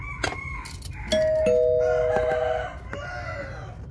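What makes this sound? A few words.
doorbell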